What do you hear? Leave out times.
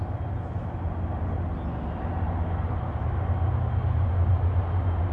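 Diesel freight locomotive rumbling low and steady, growing louder as the train approaches. A small bird chirps a few times.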